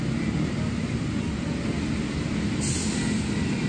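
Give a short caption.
Diesel engine of a large coach running under load in slow uphill traffic.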